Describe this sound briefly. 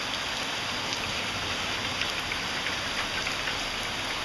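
Heavy rain pouring down onto a paved street and the surfaces around it: a dense, steady hiss of falling drops.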